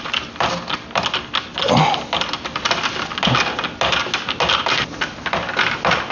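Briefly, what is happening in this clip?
Screwdriver backing out Phillips screws from the aluminium base of a Feedback Sports Ultralight bike repair stand.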